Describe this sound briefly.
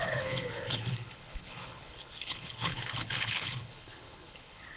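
A knife cutting and snapping the crisp leaf stalks off a head of cauliflower on a wooden cutting board.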